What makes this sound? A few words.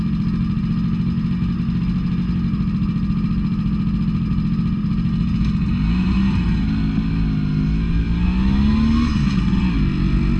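moped engine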